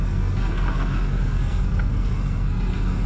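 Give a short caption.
A boat's engine running steadily with a low drone under the cockpit.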